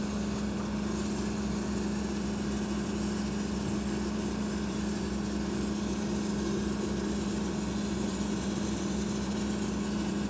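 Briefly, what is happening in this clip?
Stick-welding arc crackling steadily as a 6010 root bead is run on 6-inch schedule 80 pipe, over the steady hum of the engine-driven welding machine running under load.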